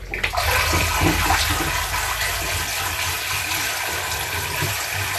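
Water running steadily into a kitchen sink, starting about half a second in.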